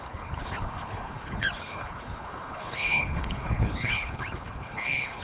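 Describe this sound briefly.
Black swans calling: a string of short, high calls, some sliding up or down in pitch, repeated at irregular intervals throughout.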